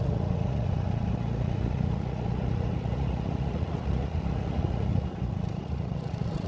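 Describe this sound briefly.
Can-Am motorcycle's engine running under way, mixed with wind and road noise.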